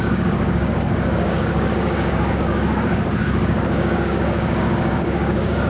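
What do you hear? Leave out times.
A boat's engine running at a steady pitch, heard from on board while under way.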